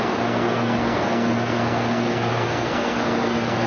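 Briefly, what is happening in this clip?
CPTM Series 7000 electric multiple-unit train pulling out of a station: steady, loud running noise from the passing cars with a constant low electrical hum underneath.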